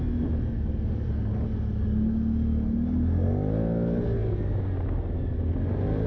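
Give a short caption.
ATV engine running at a steady cruise, its note climbing sharply each time the throttle is opened.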